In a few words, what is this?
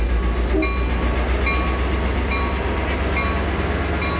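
diesel locomotive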